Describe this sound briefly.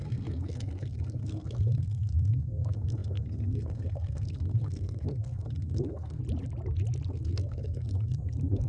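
Aquarium water bubbling and gurgling steadily, with a deep rumble underneath and many small pops.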